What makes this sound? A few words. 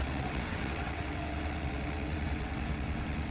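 truck engine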